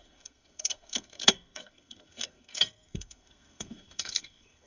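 Ratchet and 5/8-inch spark plug socket on an extension, clicking and clattering in short irregular bursts of metal clicks as the spark plug is loosened.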